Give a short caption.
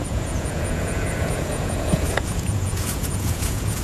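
Dry straw rustling as a puppy is handled and set down on it.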